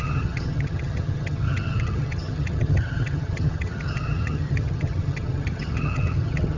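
Outdoor ambience: small birds calling in short, repeated high notes, over irregular low thumps and rumble on the microphone.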